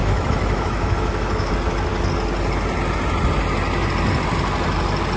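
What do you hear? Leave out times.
Nuffield Universal tractor's four-cylinder petrol/TVO engine running steadily.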